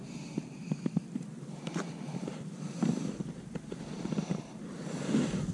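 Scattered clicks and knocks with rustling as a caught fish is unhooked and handled in a rubber landing net, with a louder rustle about five seconds in.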